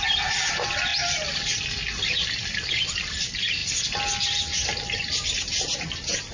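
Dried chillies crackling as they fry in hot oil in a steel wok, with a few clinks of a metal spatula against the wok that ring briefly as they are stirred.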